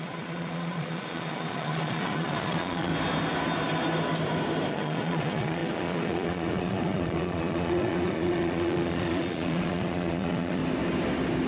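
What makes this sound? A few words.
freight train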